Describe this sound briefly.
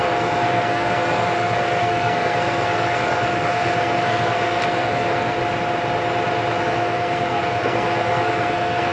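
A vehicle engine idling.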